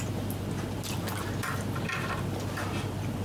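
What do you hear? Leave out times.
Someone eating at the table.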